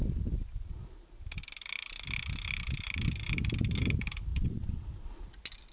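A rapid mechanical ratcheting clatter of fine clicks, starting about a second in and lasting about two and a half seconds, with a few scattered clicks near the end. Low rumbling and knocks from handling run under it.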